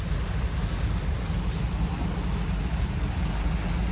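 Steady low rumble of a car ferry underway on its Daihatsu 6PSHT main diesel engine, with wind buffeting the microphone.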